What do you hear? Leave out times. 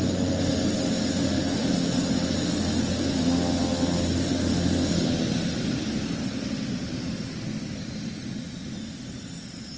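Pilatus PC-12's PT6A turboprop engine running steadily at idle, with a high turbine whine over the propeller.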